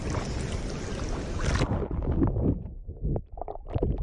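River water rushing and splashing right at the microphone. About two seconds in the hiss cuts off and it turns to a muffled low rumble with scattered knocks and thumps, as of a camera being tumbled in and around the water.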